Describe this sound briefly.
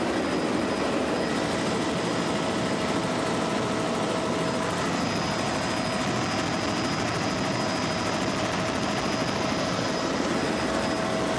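Helicopter engine and rotor noise heard from inside the cabin in flight: a loud, steady din with constant whining tones over it.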